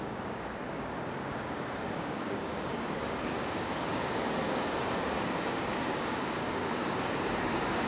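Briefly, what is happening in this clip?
Road traffic noise.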